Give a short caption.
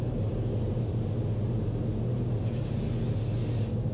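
Paint spray booth's ventilation fans running: a steady low hum with a rushing of air.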